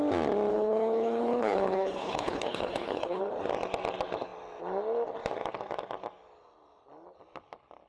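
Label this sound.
car exhaust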